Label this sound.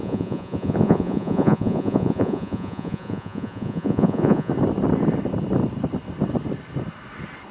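car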